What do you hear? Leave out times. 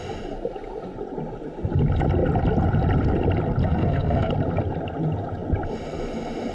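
Scuba regulator breathing underwater.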